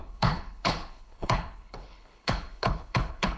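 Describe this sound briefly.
Carving axe chopping into a green-wood spoon blank held on a wooden chopping block.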